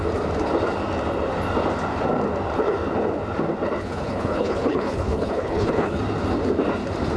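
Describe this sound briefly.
HB-E300 series hybrid railcar of the Resort Asunaro train running steadily along the track, with a constant low hum under the running noise.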